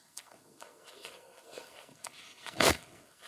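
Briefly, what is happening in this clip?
Two people eating rice and chicken curry with their fingers from steel plates: quiet chewing, small clicks and fingers working through the rice.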